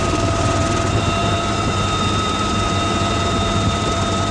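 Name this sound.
machine gun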